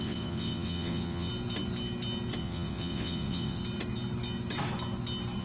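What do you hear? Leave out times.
A railroad crossing's mechanical bell ringing with fast, even strikes.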